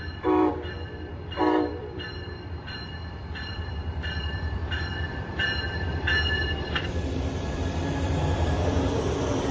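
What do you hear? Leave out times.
Horn of an arriving Amtrak Surfliner train led by a Siemens Charger SC-44 locomotive, sounded in short blasts.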